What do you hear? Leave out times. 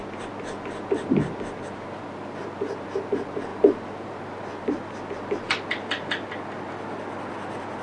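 Watercolour pencil scratching and tapping on paper, with scattered light clicks and soft knocks as pencils and a brush are picked up and set down on the table, over a low steady hum.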